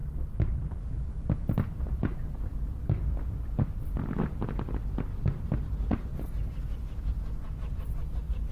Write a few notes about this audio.
A distant fireworks display echoes across the shallow valley towards the Severn. A bird flies through the garden. Recorded with a MixPre 6 II and 2 Sennheiser MKH 8020s propped up on a kitchen chair under the roof of the pergola for protection.